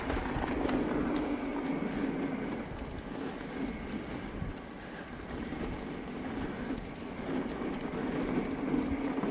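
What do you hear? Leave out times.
A bicycle rolling over a rough gravel track.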